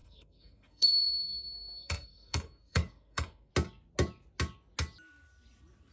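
Steel hammer striking a scythe blade's edge on a wooden table, peening the edge thin. One ringing blow about a second in, its ring fading over about two seconds, is followed by eight even taps, about two and a half a second.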